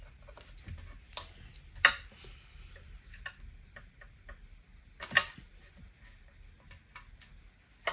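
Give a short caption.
Scattered light clicks, taps and rustles of paper-craft handling: scissors, small card pieces and a glue stick being picked up and set down on a cutting mat.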